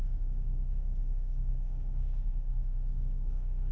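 Steady low rumble of a moving car, engine and road noise heard from inside the cabin.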